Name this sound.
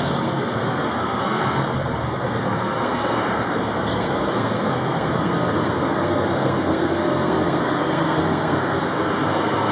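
traffic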